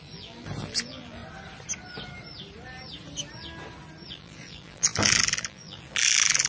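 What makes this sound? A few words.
songbird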